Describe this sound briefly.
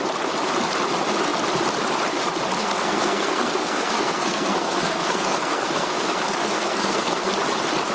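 A rocky mountain stream rushing over small cascades between boulders, a steady sound of flowing, splashing water that does not change.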